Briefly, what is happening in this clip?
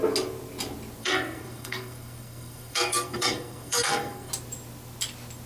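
Steel wrenches clinking and clanking on the nut and bolt at the column joint of a Jet 14-inch band saw's cast-iron frame as the bolt is worked loose. An irregular scatter of sharp metallic clinks with brief ringing.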